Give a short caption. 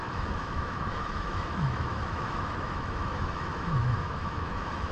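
Whitewater of a standing river wave churning and rushing around the hull of a kayak surfing on it, a steady close-up noise with a few brief low thumps.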